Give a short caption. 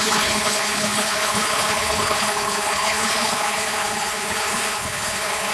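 Multirotor drone's propellers buzzing as it comes down to land, louder as it draws near, the pitch wavering up and down as the motors adjust speed.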